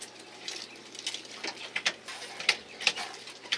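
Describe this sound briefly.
A fish being handled in a rubber-mesh landing net.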